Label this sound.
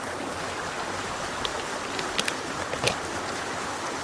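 stream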